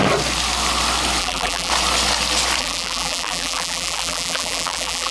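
Asparagus sizzling in olive oil in a cast-iron skillet on a propane camp stove: a steady sizzle with scattered crackles.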